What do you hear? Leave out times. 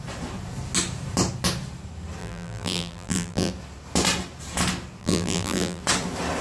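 Matchsticks igniting one after another in a chain reaction: an irregular string of sharp flaring pops, with stretches of hissing, crackling burning match heads.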